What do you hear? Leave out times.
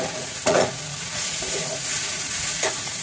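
Onion-and-spice mixture with mashed potato sizzling in a frying pan as it is stirred and broken up with a metal utensil. A steady hiss runs under a few knocks and scrapes of the utensil against the pan.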